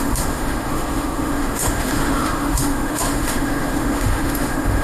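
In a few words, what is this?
computer mouse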